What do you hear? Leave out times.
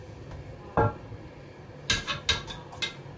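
Metal kitchen tongs clinking and tapping against a steamer insert, pot and ceramic plate while sliced dumplings are lifted out. The sharp clicks and knocks come irregularly, a dozen or so.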